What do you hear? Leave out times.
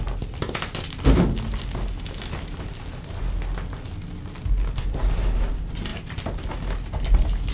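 Purple pasted gym chalk (Glassy Chalk paste over Faux BSN cores) crushed and crumbled in the hands: irregular crunching and crackling as chunks break up and powder shifts, with a few sharper cracks.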